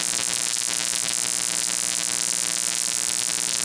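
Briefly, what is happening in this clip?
Steady electrical hum and buzz, a constant set of evenly spaced tones over a loud hiss, unchanging throughout with no speech heard.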